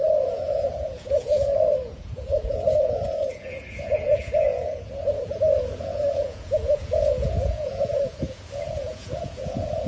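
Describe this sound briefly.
Spotted doves cooing: low coo phrases repeated almost without pause, over a low rumble.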